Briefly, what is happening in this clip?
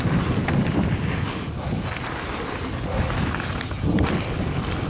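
Mountain bike riding fast down a gravel and dirt trail: wind buffets the action camera's microphone over the rumble of tyres on loose gravel, with scattered knocks and rattles from the bike over bumps.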